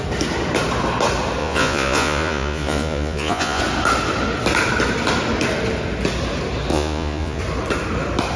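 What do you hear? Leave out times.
Pickleball paddles hitting a plastic ball in a doubles rally: sharp, irregular pops, mixed with more pops from neighbouring courts, echoing in a large indoor hall.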